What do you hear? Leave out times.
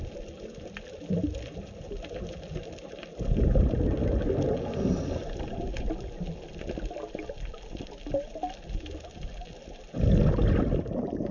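Scuba regulator breathing recorded underwater.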